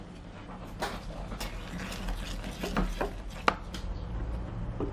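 Wooden spoon stirring thickening oatmeal in an enamel saucepan, with faint scattered taps and clicks of the spoon against the pot.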